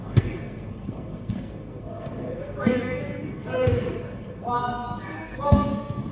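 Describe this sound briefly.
A sharp thud of a body hitting the gym mats.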